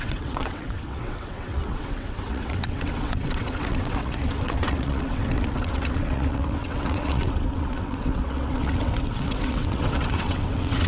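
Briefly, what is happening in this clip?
Mountain bike being ridden fast down a dirt trail: steady wind buffeting the ride-along camera's microphone, with tyre rumble and frequent short rattles and knocks from the bike over bumps.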